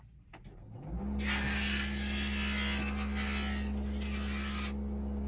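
A few light clicks, then an electric wood lathe motor starts with a rising whine about a second in and settles into a steady hum. A hissing scrape joins it, likely a turning chisel cutting the spinning teak, breaking off briefly near the end and starting again.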